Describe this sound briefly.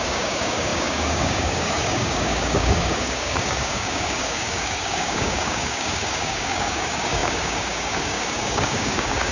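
Artificial waterfall spilling over tiered rocks into pools: a steady rush of falling and splashing water.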